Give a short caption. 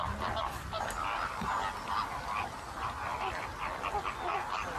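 A flock of greater flamingos calling: a dense, continuous chorus of goose-like honking and gabbling from many birds at once.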